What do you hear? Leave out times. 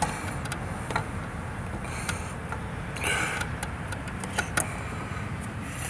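Hands working at an engine's thermostat housing: scattered light clicks and knocks of the part being handled.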